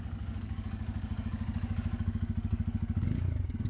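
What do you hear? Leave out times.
Bajaj Pulsar N250's single-cylinder engine starting on the electric starter and idling with a bassy, woofer-like exhaust note.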